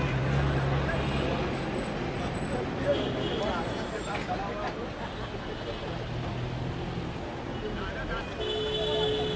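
Busy city street: continuous traffic noise with engines running and a babble of distant voices. A held tone, like a vehicle horn, sounds near the end.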